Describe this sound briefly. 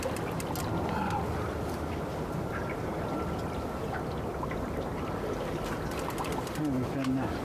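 Steady noise of wind and river water around a small fishing boat.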